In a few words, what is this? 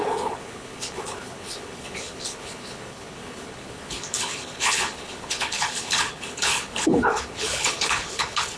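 cat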